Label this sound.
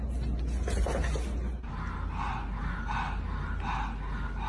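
dog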